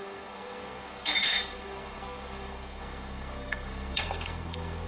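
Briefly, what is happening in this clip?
Stainless steel pot and lid clanking as the pot is set down and the lid lifted off.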